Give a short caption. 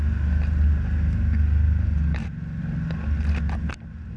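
Toyota Land Cruiser HJ61's 12H-T turbo-diesel straight-six running under load off-road, its pitch rising and falling with the throttle, over the noise of tyres in mud and plants brushing the body.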